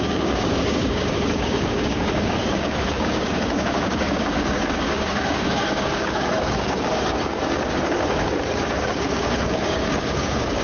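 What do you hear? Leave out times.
Ice-crushing machine running loud and steady, breaking slabs of ice and sending the crushed ice down a metal chute into a fishing boat's hold.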